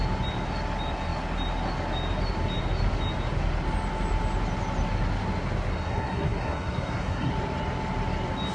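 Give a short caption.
Class 158 Express Sprinter diesel multiple unit idling at a standstill, a steady low engine hum with a constant droning tone.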